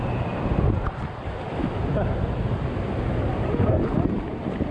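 Steady rushing of running water at the top of an indoor tube water slide, with the echoing din of the water park and faint distant voices.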